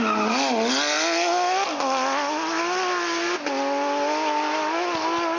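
Porsche 997 GT3 rally car's flat-six engine blipping through a corner, then accelerating hard with two quick upshifts, the pitch climbing and dropping sharply at each shift about one and a half and three and a half seconds in. The sound cuts off just before the end.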